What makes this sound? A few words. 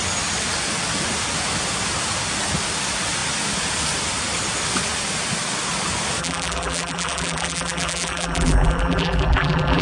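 squirrel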